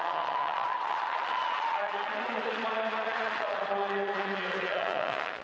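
A man's voice announcing a skater's total score and a new personal best.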